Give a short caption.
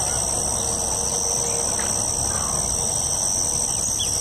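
Steady, high-pitched insect chorus: two continuous shrill tones with no break, over a low steady rumble.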